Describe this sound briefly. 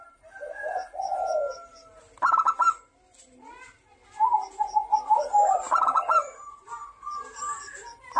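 Perkutut Bangkok zebra dove (Geopelia striata) singing continuously.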